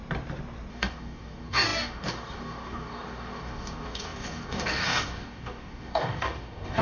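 Kitchen tap running into a sink for about three seconds, starting about one and a half seconds in, with a few short knocks before and after it.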